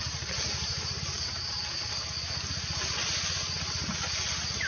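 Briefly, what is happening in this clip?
Outdoor woodland ambience: a steady high-pitched hiss with a low rumble underneath.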